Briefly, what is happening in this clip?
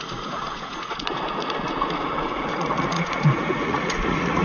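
Underwater sound of scuba regulator exhalation bubbles.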